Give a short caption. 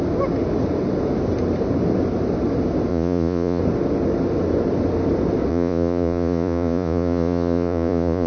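Automated car wash machinery heard from inside the closed car: a steady, even rush of running equipment that does not change.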